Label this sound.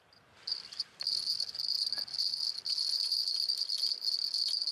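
trill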